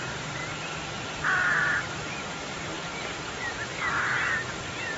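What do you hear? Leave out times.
Red grouse giving short, harsh calls.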